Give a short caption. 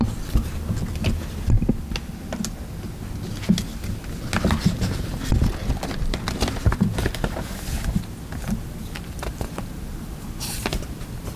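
Sheets of paper being leafed through and handled on a lectern close to the microphone: irregular taps and knocks with short rustles.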